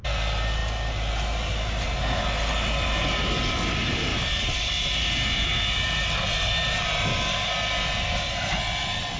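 John Deere tractor and its maize drill with film layer running close by, a steady engine drone with a high whine over it. It starts suddenly about half a second in.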